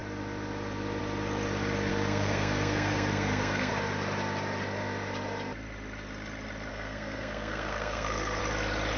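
John Deere 1025R compact tractor's three-cylinder diesel engine running steadily under load while pushing wet snow with a front blade. It grows louder as the tractor comes closer, changes abruptly about five and a half seconds in, then builds again.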